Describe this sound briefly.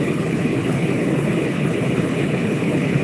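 Airliner cabin noise on the approach to landing: the steady rumble of the jet engines and rushing air, heard from a window seat over the wing.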